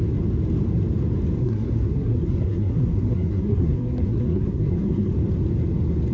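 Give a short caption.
Boeing 777-300ER's GE90 engines heard from inside the cabin, spooling up to takeoff thrust.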